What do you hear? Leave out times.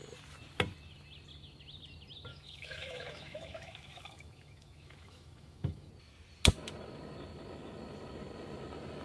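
Clicks and knocks of gear being handled.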